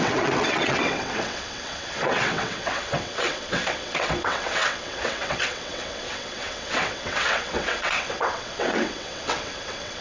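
A spoon stirring and scraping instant mashed potatoes in a bowl, with irregular clinks and knocks against the bowl's side. There is a short rushing noise at the start, and the knocking stops about nine and a half seconds in.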